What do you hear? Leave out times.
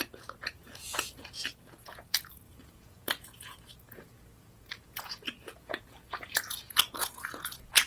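Close-up eating sounds of fried chicken wings being torn apart, bitten and chewed: many irregular crisp crunches and wet mouth clicks.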